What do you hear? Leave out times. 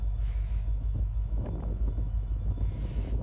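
A pair of EMD SD75I diesel-electric locomotives rolling slowly past, their 16-cylinder two-stroke diesel engines running with a steady pulsing rumble under a steady high whine.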